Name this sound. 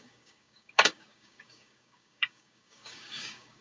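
clicks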